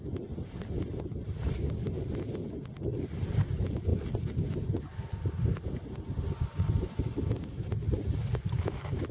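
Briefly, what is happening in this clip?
Wind buffeting the microphone as a steady low rumble, with scattered small clicks and rustles of a fishing line and cord being handled at a hole in the ice.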